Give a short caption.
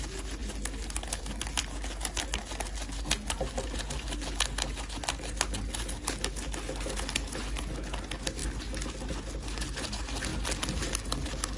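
Guinea pig chewing a green leaf and hay: a rapid, fine crunching of small clicks with no pauses.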